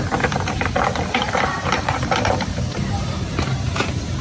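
Ice cubes clicking against a tall glass as an iced mint-and-lemon drink is stirred with a straw: a run of quick, faint clicks that thins out after about two and a half seconds.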